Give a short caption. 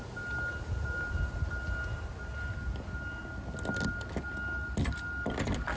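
Basenji puppy yodel-howling in distress at being left home alone, a sign of separation anxiety.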